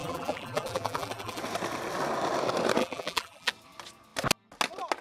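Skateboard wheels rolling loudly over concrete. About two and a half seconds in come several sharp clacks as the board hits and slides on a concrete ledge.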